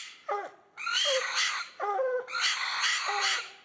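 Walker coonhound barking treed at the base of a tree: three loud, rough barks in quick succession, the last one drawn out. It is the tree bark that says the hound has a raccoon up the tree.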